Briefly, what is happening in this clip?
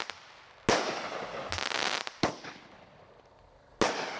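One Bad Mother In Law 500 gram fireworks cake firing its shots in succession.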